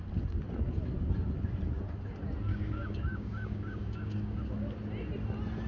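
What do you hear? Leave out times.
Brass band playing a traditional European march, its low brass holding steady chords that shift pitch now and then.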